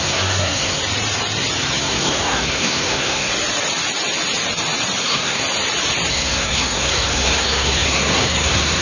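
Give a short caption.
Floodwater rushing steadily over the ground, a constant hiss of flowing water.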